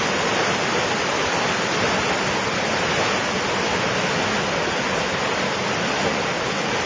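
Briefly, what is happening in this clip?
Mountain stream water rushing and splashing over rocks in small cascades and falls, a steady rushing hiss.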